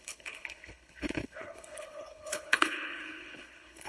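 Crunchy fried chickpeas being chewed in the mouth, with a few sharp crunches about two and a half seconds in.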